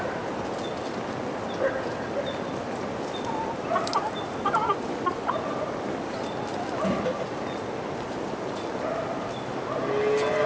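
A hen clucking softly, with a few short calls midway and one longer, steady drawn-out call near the end.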